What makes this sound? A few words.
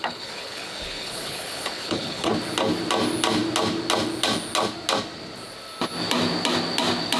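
knocking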